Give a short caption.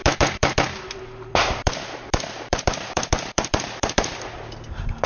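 Strings of rapid gunshots in quick pairs and bursts with short pauses between them.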